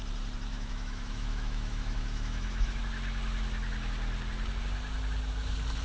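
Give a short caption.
Car engine running at low speed as the vehicle drives along a wet dirt road.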